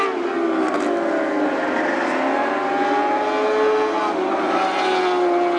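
Several Lightning Sprint race car engines running together at racing speed, each one's pitch rising and falling as the cars accelerate and lift through the turns.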